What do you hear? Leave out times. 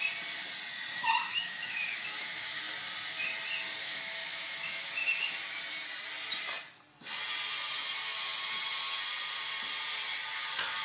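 Electric drive motors and gearboxes of an RC-converted Bruder CAT D11 bulldozer model whining steadily as it drives and pushes.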